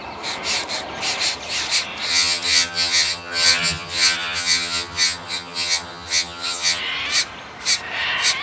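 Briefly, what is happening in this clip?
Diamond firetail nestlings begging at the nest.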